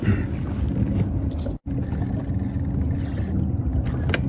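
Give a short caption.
A boat motor running steadily with a low, even hum.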